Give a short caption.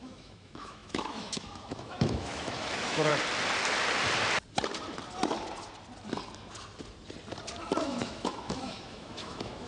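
Indoor tennis arena crowd between points.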